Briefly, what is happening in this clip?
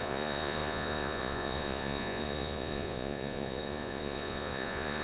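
Jet engines of a Kawasaki T-4 trainer and F-4 Phantom fighters idling on the ground: a steady jet whine with several high tones over a broad rush.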